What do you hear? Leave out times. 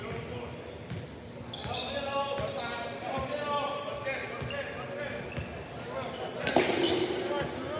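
A basketball being dribbled on a hardwood gym floor, short bounces at an uneven pace, echoing in a large gym, under indistinct voices of players and onlookers.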